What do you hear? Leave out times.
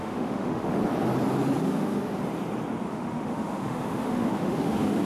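Street traffic.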